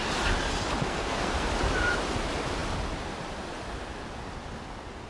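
Small surf waves washing and breaking onto the beach, a steady hiss of water that fades away over the last few seconds.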